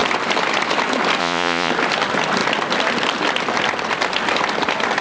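Spectators applauding: a steady patter of many hands clapping at once.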